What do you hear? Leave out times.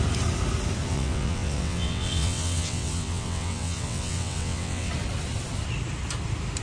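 Steady street traffic noise from passing motorbikes and cars, a continuous low rumble.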